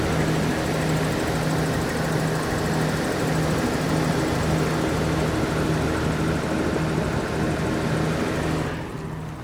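Toyota Coaster's 1HZ inline-six diesel engine idling steadily, heard from under the bus near the exhaust. It becomes quieter about eight and a half seconds in, and a couple of faint clicks follow near the end.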